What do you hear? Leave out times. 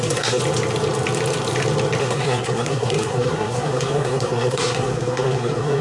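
Turmeric-spiced chicken pieces frying in hot oil in a pan.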